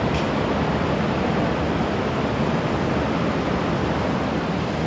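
Steady rushing roar of underground water echoing through a cave passage.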